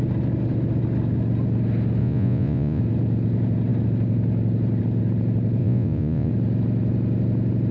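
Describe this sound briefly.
Dirt-track race car's engine, heard from inside the cockpit, running loud and steady at a nearly constant pitch.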